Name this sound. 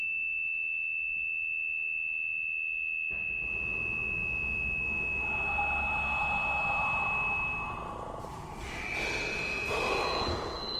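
pure tone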